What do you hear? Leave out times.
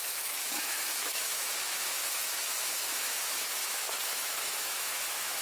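Butter sizzling steadily as it melts in a small hot iron frying pan.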